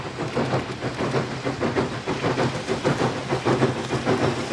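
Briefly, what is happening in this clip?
Steam locomotive hauling a freight train, its exhaust chuffing in a quick, even beat.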